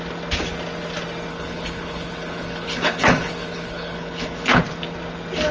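A few knocks and clunks, two louder ones in the middle, as a cut-up mackerel and a knife are handled at a stainless-steel kitchen sink and plastic cutting board, over a steady low hum.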